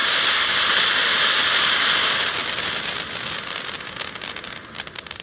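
Weco Ocean of Lights ground fountain firework spraying sparks with a steady hiss. About two and a half seconds in, the fountain starts burning out: the hiss fades away and scattered sharp crackles come through.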